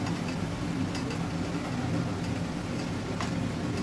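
Ginger-garlic paste and ground spices frying in oil in a kadai, with faint crackles and a few sharp ticks, over a steady low hum.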